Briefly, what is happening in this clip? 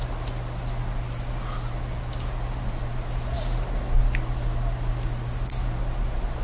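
Scattered sharp clicks, a dozen or so at irregular intervals, from test leads, cells and desk equipment being handled, over a steady low hum.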